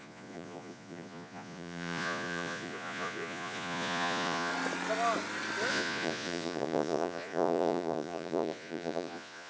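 Snowmobile engine revving up about two seconds in, its pitch rising and its sound growing louder, then running steadily, with people talking over it.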